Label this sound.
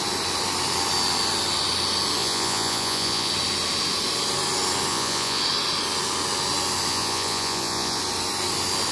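vacuum cleaner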